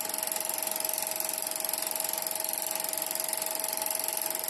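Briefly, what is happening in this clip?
Cine film projector running, its motor and film transport making a steady mechanical whir with a constant mid-pitched hum and a high whine.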